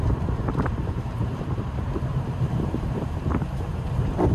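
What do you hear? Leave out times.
A TVR's V8 engine burbling as the car drives along.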